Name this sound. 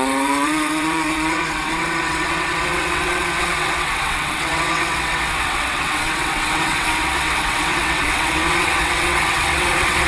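motorcycle engine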